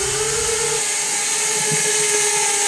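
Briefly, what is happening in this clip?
FPV quadcopter's motors and propellers whining steadily, the pitch wavering gently with throttle.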